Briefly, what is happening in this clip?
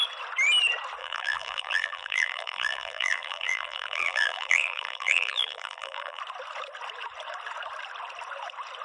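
Cucak ijo (green leafbird) calling in two runs of quick, sliding chirps.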